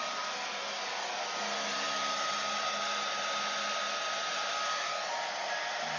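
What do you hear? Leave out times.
Hand-held hair dryer blowing steadily over wet acrylic pour paint, a constant rush of air with a high whine.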